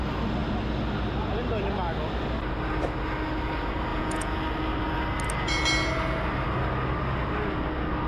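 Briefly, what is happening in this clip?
Fire-engine pumps running steadily, feeding charged hoses, under the talk and shouts of firefighters and onlookers.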